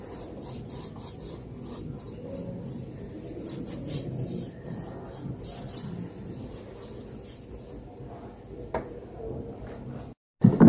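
A small brush scraping and dabbing primer onto a rubber shoe heel: faint scratchy rubbing in quick strokes, stopping about seven seconds in. About ten seconds in come several loud knocks and clunks.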